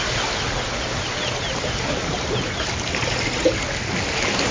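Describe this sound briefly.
Small ocean waves washing and sloshing against the boulders of a rocky breakwater, with some wind rumble on the microphone.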